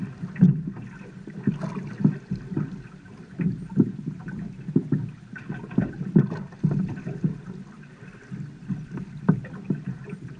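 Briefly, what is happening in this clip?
River water slapping and gurgling against a boat's hull as it drifts down a fast river, with frequent irregular knocks and splashes.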